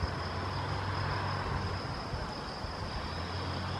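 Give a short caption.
Outdoor background: a steady high-pitched insect-like drone over a low steady hum.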